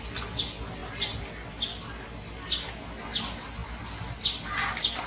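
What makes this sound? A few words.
animal chirps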